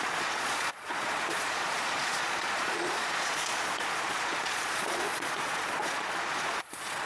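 Sliced onions, chillies and curry leaves sizzling steadily in hot oil in a clay pot, stirred with a wooden spoon that knocks and scrapes against the pot a few times; this is the tempering of the curry. The sizzle drops out briefly twice.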